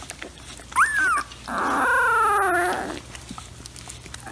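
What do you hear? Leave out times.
Samoyed puppy making a string of short, squeaky whining and grumbling sounds whose pitch mostly slides downward.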